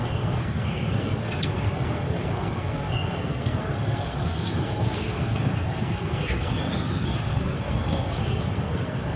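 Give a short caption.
Spring woodland ambience: scattered short chirps of songbirds over a steady low rumble.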